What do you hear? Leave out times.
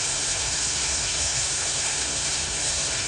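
Narrow-gauge steam locomotive hissing steam loudly and steadily.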